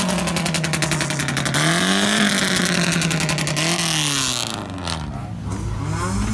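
A car engine revved repeatedly: about three revs, each rising in pitch, holding briefly and falling back.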